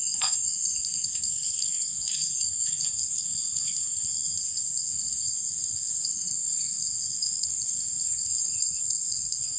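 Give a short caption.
A steady, high-pitched chorus of insects, with a few faint short chirps and small ticks now and then.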